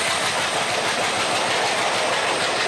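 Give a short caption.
Indian Railways WDM3-class diesel locomotive working hard up a steep grade.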